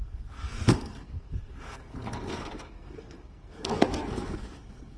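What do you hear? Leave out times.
Sailcloth of a yacht's foresail rustling and flapping as the sail is lowered, with irregular clicks and knocks from the rigging.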